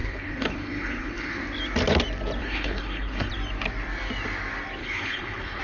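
Air rifle shot: a quick cluster of sharp cracks about two seconds in. Crows caw in the background throughout.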